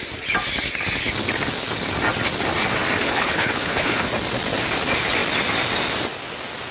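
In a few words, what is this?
hiss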